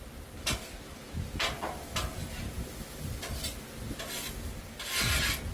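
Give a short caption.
Metal spatulas clacking and scraping on a Blackstone flat-top griddle, chopping up thin-sliced chicken, over a steady sizzle of the meat frying.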